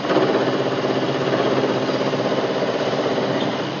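Vertical milling machine's end mill cutting across the workpiece in one pass: a steady machining sound with a fast, even pulsing starts just after the opening and stops near the end.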